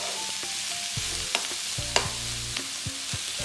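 Sliced onions frying in hot coconut oil in a nonstick kadai, sizzling as a spatula stirs them. There are two sharp clicks of the spatula against the pan a little under halfway through.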